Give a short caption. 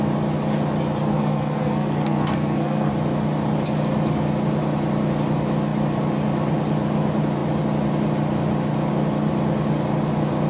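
A 1942 Giddings & Lewis Model 25 horizontal boring machine running with a steady motor hum.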